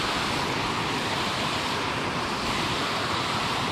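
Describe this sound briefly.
Steady rush of water pouring over a small dam spillway.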